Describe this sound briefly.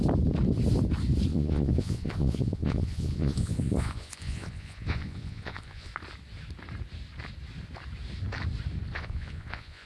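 Footsteps crunching on a stony gravel trail at a steady walking pace.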